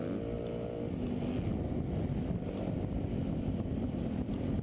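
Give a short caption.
Onboard sound of a 450-class motocross bike being raced: a loud engine revving up and dropping back again and again as the rider works the throttle and gears.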